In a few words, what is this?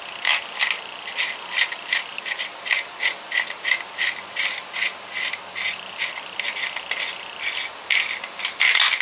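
metal clicking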